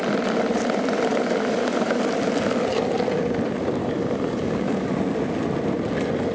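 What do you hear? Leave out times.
Steady, unbroken road noise of longboard wheels rolling fast over asphalt.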